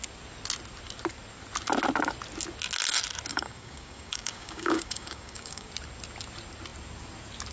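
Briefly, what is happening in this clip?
Fingers squeezing and picking through a freshwater mussel's soft flesh to free pearls.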